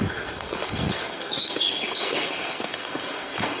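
A few soft footsteps on sandstone rock. A faint, thin, high call wavers in the middle, and a single sharp click comes near the end.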